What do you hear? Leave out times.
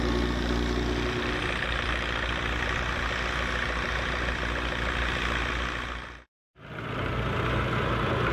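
Fiat 615 DT tractor's diesel engine running steadily under load while pulling a three-furrow plough.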